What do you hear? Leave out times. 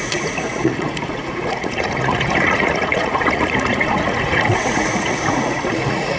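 Scuba divers breathing through their regulators underwater.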